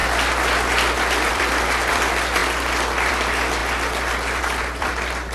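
Audience applauding: a dense patter of many hands clapping that thins out about four and a half seconds in.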